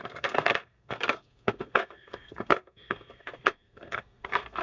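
Small plastic Stampin' Up Stampin' Spot ink pads clicking and clattering against each other in a plastic storage box as a hand rummages through them, in quick runs of knocks.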